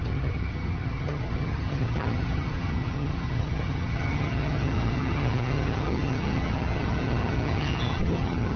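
Steady low rumble with a faint regular pulse, swelling toward the middle and easing off near the end, with a single knock about a second before the end.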